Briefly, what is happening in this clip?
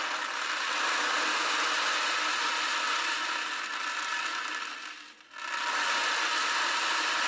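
Ocean drum tilted slowly back and forth, its beads rolling across the drumhead in a soft, wave-like hiss.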